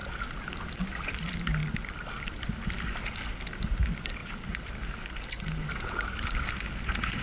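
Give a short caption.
Kayak being paddled: the paddle blades dip and splash, and water drips with many small scattered clicks over a steady background of water and light wind on the microphone.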